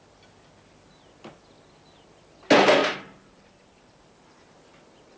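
A single loud bang about two and a half seconds in, dying away within half a second with a short ringing tail, over faint steady room tone.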